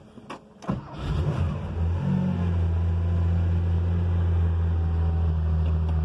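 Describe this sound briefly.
Cold start of a 1973 Porsche 911S's original 2.4-litre air-cooled flat-six on Weber carburettors: a few sharp clicks.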